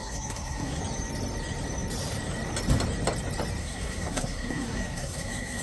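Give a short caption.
Electric trolley line car rolling slowly along the rails.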